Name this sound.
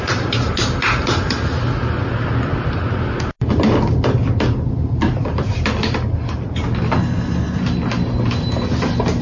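clicks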